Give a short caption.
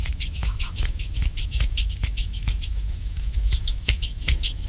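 Hands kneading and pressing a bare foot's sole slicked with massage cream: a quick, uneven series of sticky, squelching skin-on-skin clicks and rubs, close to the microphones.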